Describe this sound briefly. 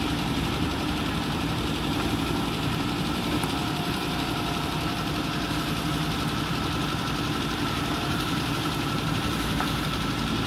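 JCB 3DX backhoe loader's diesel engine running steadily while the backhoe arm works, with a thin steady whine over the engine.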